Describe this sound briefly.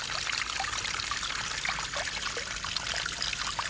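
Small garden fountain: water pouring from the mouth of a clay pot onto rocks and into a stone basin, a faint steady trickle.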